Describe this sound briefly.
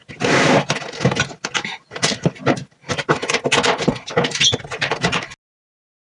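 A clear plastic storage box and its plastic lid being handled and fitted down over a wooden pressing board, giving irregular plastic scrapes, knocks and clicks.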